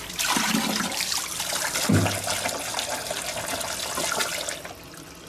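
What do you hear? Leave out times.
Water from a hose splashing and running over a concrete floor and into a floor drain, flushed through to clean around the drain after unclogging.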